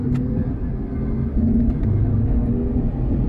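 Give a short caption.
Car engine and tyre noise heard from inside the cabin while driving slowly: a steady low rumble with faint wavering engine tones and a few light ticks.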